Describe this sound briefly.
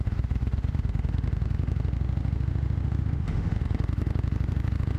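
Motorcycle engine running steadily as the bike is ridden.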